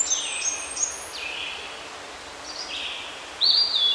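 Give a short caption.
A songbird singing.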